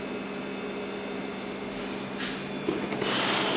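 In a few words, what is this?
cardboard box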